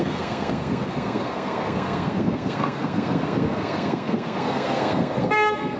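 Class 37 diesel locomotive running as it approaches, its English Electric engine giving a steady rumble mixed with wind on the microphone, and one short toot of its horn about five and a half seconds in.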